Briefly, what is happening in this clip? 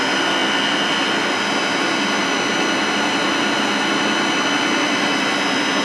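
Vertical milling machine running.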